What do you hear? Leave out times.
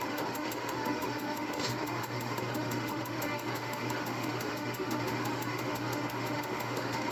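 Metal lathe running and turning a metal shaft, a steady hum of the motor and gearing with the cutting tool working the metal.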